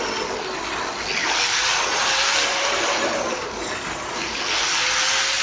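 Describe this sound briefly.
A DYK handheld electric power tool running with its front end submerged in a tub of water: a steady motor whine over the noise of churning, splashing water.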